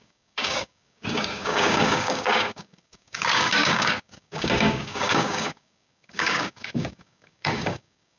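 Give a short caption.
Hand-cranked rotary drum grater grinding walnuts and dried dates, the nuts crunching and rasping against the steel cutting drum. It comes in short bursts of cranking with pauses.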